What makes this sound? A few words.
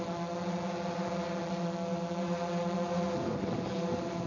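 drone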